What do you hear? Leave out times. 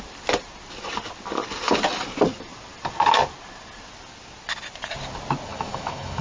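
Handling noise: scattered small clicks, taps and rustles of a hand working among wires and parts.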